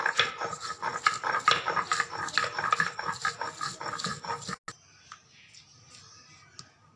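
Stone roller worked on a flat grinding stone (shil-nora), crushing garlic cloves into paste: a fast, uneven run of crunching knocks that cuts off abruptly about four and a half seconds in.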